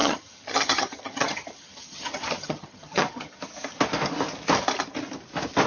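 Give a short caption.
Hard plastic clattering and knocking from a Keter Connect cantilever organizer box as its trays are swung up and open, the small removable organizer bins rattling in them. Irregular clicks and knocks, some sharper than others.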